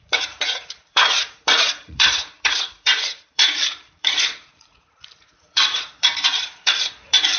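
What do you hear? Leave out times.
A spatula stirring octopus and squid sambal in a pan.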